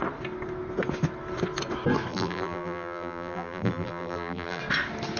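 Scattered metallic clinks and knocks of hand tools and Isuzu diesel engine parts being handled during a teardown, with a louder clank about five seconds in.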